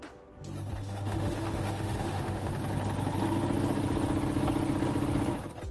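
New Home 690 Heavy Duty sewing machine running, stitching a pattern stitch through denim. It starts up about a second in and stops shortly before the end.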